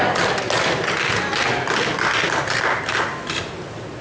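Scattered clapping from a congregation in a large hall, a few claps at a time, dying away about three and a half seconds in.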